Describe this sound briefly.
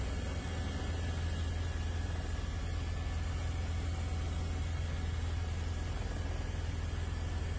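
Helicopter engine and rotor noise heard from inside the cabin: a loud, steady deep drone with a thin high whine above it.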